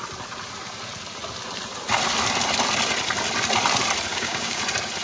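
A stream of water pouring from a village spout and splashing onto rocks, cutting in suddenly and louder about one and a half seconds in; before that, a quieter steady rushing.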